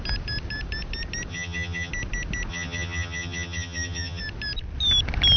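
Paragliding variometer giving rapid, evenly spaced climb beeps whose pitch rises a little, the tone of lift in a thermal. Near the end the beeps break off briefly, then return higher and louder, signalling a stronger climb, over a low rush of wind.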